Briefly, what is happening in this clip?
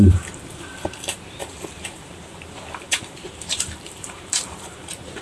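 Close-miked chewing of stir-fried pancit noodles eaten by hand: scattered wet mouth clicks and smacks.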